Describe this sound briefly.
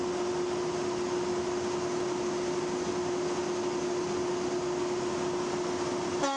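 BR Class 37 diesel-electric locomotive running under power, a steady engine drone with a strong constant hum.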